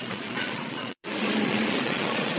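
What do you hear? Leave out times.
Steady rain falling on a wet street, an even hiss.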